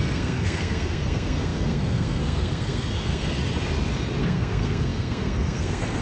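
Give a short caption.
Autorack freight cars rolling past close by, a steady low rumble of steel wheels on rail.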